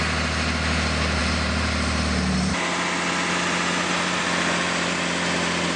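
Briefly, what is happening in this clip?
Crawler bulldozer diesel engines running steadily under load.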